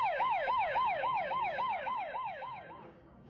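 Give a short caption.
Emergency siren in a fast yelp.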